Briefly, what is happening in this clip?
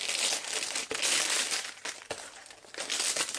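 Crinkling and rustling of packaging handled by hand, with many small crackles.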